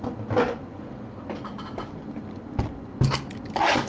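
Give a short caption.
Foil trading-card packs crinkling and rustling as they are pulled out of an opened hobby box and set down in stacks, with sharp ticks and taps of cardboard and packs. A few clicks come first.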